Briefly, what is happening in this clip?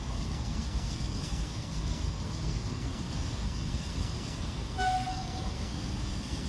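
Low, steady rumble of a slow freight train of Eaos open wagons rolling past on the rails.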